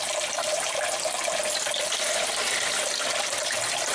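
Water poured by hand onto a gravel-filled plastic coffee-can planter, splashing and trickling steadily.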